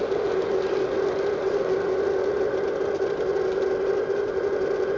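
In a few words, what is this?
model train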